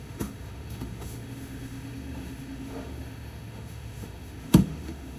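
Hands working in an open engine bay: faint clicks of tools and parts over a steady low hum, and one loud, sharp knock about four and a half seconds in. A steady hiss starts suddenly just before the end.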